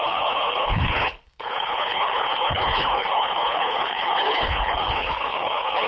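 Steady FM static hiss from a Quansheng UV-R50 handheld radio's speaker, tuned to a 70 cm repeater channel. The hiss cuts out for a moment about a second in, then comes straight back.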